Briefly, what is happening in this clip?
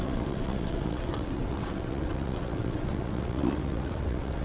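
Car and road noise picked up by a dashcam.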